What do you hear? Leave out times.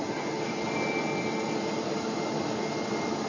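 Toshiba BTD-11E.R16 horizontal boring mill running through an automatic tool change: a steady machine hum with several held tones.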